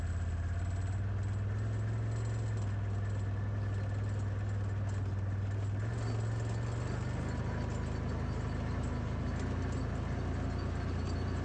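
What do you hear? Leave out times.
Side-by-side off-road buggy's engine running steadily at low road speed over a rough dirt track, a deep, even drone with small changes in pitch.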